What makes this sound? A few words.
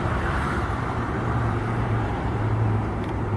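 jet airliner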